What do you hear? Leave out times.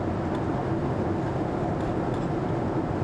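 Steady in-flight cabin noise of a Boeing 787-8, heard from inside at a window seat: the drone of its Rolls-Royce Trent 1000 turbofan mixed with the rush of airflow over the fuselage, with a steady two-note hum.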